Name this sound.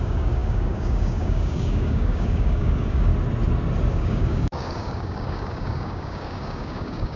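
car interior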